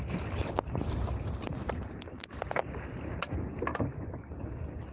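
Wind buffeting the microphone on an open fishing boat, with scattered knocks and thumps as a yellowfin tuna is shoved into the wooden boat's fish hold.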